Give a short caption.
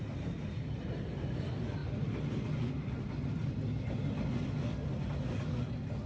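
Passenger train coaches rolling past at close range: a steady, loud rumble of steel wheels on the rails.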